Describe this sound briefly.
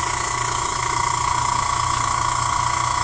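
Fujima single-cylinder mini airbrush compressor running with a steady, even hum as it fills its air tank, at a little over 20 PSI.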